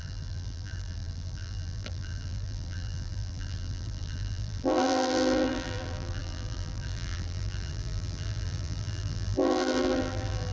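CSX diesel locomotive's air horn sounding two blasts about five seconds apart, each about a second long, over a low steady rumble; the horn is sounding for a grade crossing as the train approaches.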